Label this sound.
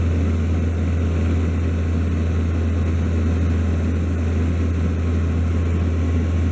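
skid-steer engine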